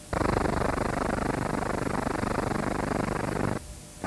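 A harsh, rapidly pulsing buzz that starts abruptly and cuts off after about three and a half seconds.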